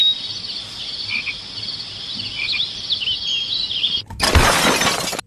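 A faint high chirping and trilling chorus over a steady hiss, like a night-time chorus of insects or frogs. About four seconds in, it is cut by a loud crash lasting about a second.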